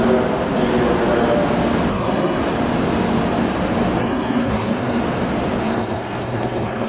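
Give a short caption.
N700A Shinkansen train (N700 series 1000, 16 cars) pulling into the station and slowing to a stop.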